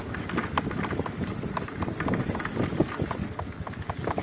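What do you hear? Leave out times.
Small motorcycle engine running as the bike is ridden over a rough dirt path, with a constant rattle and knocking from the bumps.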